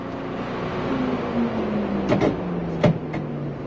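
A race car just after its engine has been switched off: a faint whir winding slowly down in pitch over a steady hiss, as something in the car spins down, with several sharp clicks in the second half.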